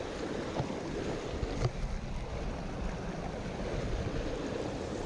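Wind buffeting the microphone over the steady rush of a creek, with a couple of faint knocks.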